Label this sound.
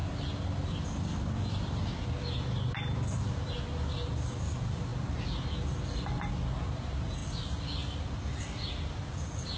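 dumbbells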